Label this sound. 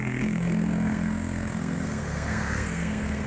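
vehicle engine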